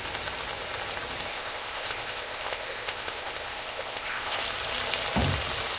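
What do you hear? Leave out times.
Falafel patties of ground chickpea and parsley shallow-frying in hot oil in a non-stick pan: a steady sizzle. It swells as each new patty goes into the oil.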